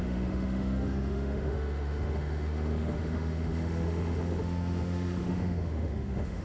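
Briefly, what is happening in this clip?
A 1951 MG TD's four-cylinder engine running under way.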